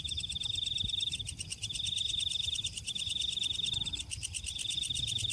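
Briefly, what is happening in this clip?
Night chorus of insects and frogs.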